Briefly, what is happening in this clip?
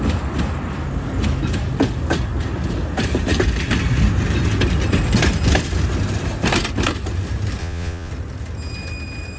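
A 71-623-02 (KTM-23) low-floor tram running on its rails, a rumble with sharp clicks and knocks from the wheels over the track.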